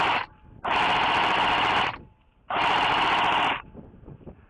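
Airsoft gun firing long full-auto bursts: one cut off about half a second in, then two more of about a second each, with short gaps between.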